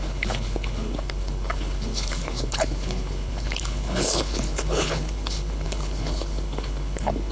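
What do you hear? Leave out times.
Close-miked mouth sounds of eating a large custard-filled snow-skin mochi (xue mei niang): soft bites, wet chewing and lip smacks, scattered irregularly with a few louder smacks, over a steady low hum.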